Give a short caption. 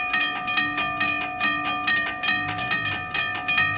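Two electric level-crossing warning bells ringing continuously with a fast, even metallic ring, sounding while the crossing's red lights are on to warn of an approaching train.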